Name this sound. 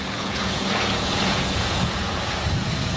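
aircraft engine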